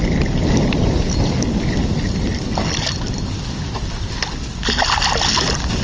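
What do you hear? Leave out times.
Wind buffeting the microphone.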